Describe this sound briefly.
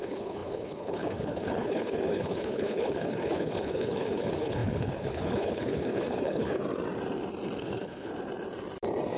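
A steady machine drone with several faint high whining tones, and a few low thuds here and there.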